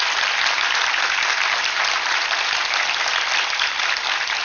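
Audience applauding steadily: many hands clapping together in an even, unbroken stream.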